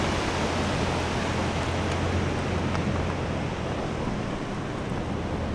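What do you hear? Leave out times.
A Toyota 4x4 driving slowly over a rough gravel track, heard from inside the cabin: a steady rush of noise over the engine's low hum.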